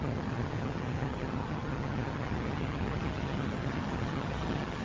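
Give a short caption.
Steady city street ambience dominated by the continuous noise of road traffic, heaviest in the low end, with no distinct events.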